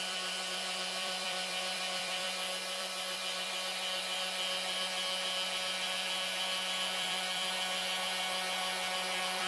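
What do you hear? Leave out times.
Electric random orbital sander spinning up, running steadily under load as it is passed slowly over a wooden board with a coarse-grit disc to remove burn marks.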